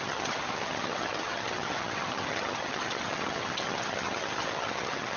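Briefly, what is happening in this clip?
Steady rain falling, an even hiss with scattered sharp drop ticks.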